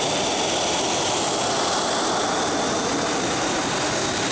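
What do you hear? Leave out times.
JF-17 Thunder fighter's Klimov RD-93 turbofan running on the ground: a loud steady rumble with a high whine.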